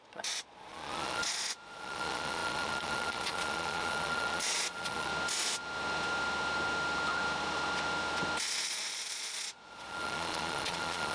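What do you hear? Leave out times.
Electric power tool running: its motor spins up to a steady high whine, with rougher noisy stretches as it works, broken by several abrupt cuts between short runs.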